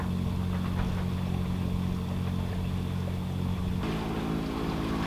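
Boat engine running steadily with a low, even drone; its tone shifts a little about three and a half seconds in.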